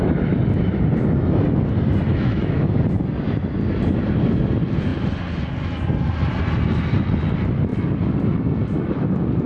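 De Havilland Canada DHC-6 Twin Otter on floats flying low overhead, its two turboprop engines and propellers running steadily, with the tone shifting slightly as it passes, about five to seven seconds in.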